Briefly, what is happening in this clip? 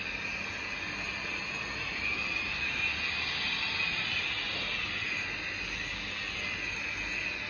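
Electric rotary polisher with a wool buffing pad running against a freshly painted tractor panel, buffing the new paint to a shine. Its motor whine rises and falls a little as the pad is worked over the panel.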